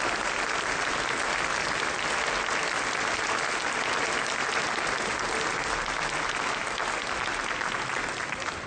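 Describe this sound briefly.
Audience applause in a concert hall.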